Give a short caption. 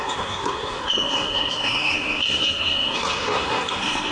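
Tennis rally.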